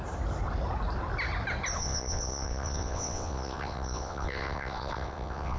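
Small birds calling over a steady low outdoor background noise. There is a burst of quick falling chirps about one and a half seconds in, then a run of high, thin repeated notes, and more chirps near the end.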